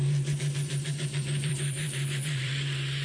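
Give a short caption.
International Harvester pulling tractor's diesel engine running hard under load as it drags a weight-transfer sled, with a high whistle above the engine note.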